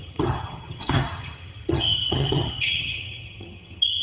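Handballs striking with echoing thuds in a large sports hall, several times. Sneaker squeaks on the court floor about two seconds in and again near the end, the last one the loudest sound.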